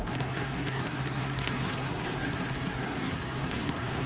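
Gloved hands kneading Lab-Putty silicone dental putty, working the base and catalyst together: a steady rustle of glove and putty with many small soft ticks. A low steady hum runs underneath.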